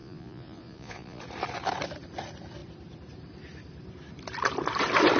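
A muddy plastic toy car being rinsed by hand in shallow muddy water: faint trickling and small knocks at first, then loud splashing and sloshing starting about four and a half seconds in.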